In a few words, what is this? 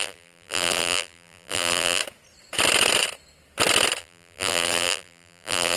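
airsoft gun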